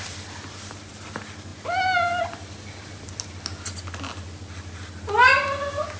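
A cat meowing twice: a short call about one and a half seconds in, then a louder call near the end that rises in pitch as it starts.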